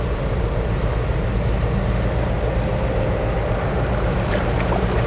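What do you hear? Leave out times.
Container ship's engine running with a steady low drone as the ship passes close by.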